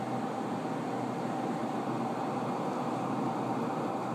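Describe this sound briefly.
Steady in-cabin noise of a Boeing 747-400 in climb, from a seat over the wing.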